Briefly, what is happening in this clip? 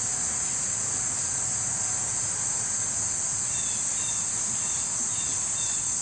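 A steady, high-pitched chorus of insects trilling without a break, with short high chirps coming and going.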